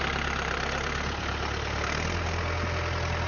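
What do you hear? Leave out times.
Deutz 6207 tractor engine running while it pushes snow with a front plough.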